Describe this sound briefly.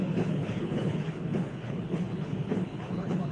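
A man's voice buried under loud, steady rumbling background noise.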